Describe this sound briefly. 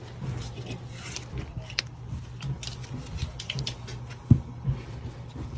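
Scattered clicks, taps and rustling from hands fitting a replacement fan center relay into a boiler's wiring box, with a few sharper knocks, over a steady low hum.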